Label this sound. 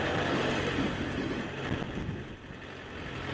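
motorcycle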